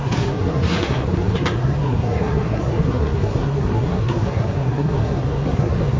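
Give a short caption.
NABI 416 transit bus's diesel engine idling steadily, heard inside the cabin near the back while the bus stands at a light.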